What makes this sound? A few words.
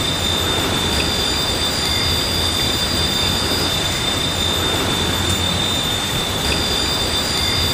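insects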